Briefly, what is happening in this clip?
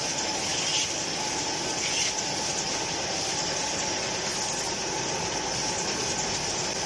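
Facial tissue bundling packing machine running: a steady mechanical hum and clatter, with a couple of brief clacks.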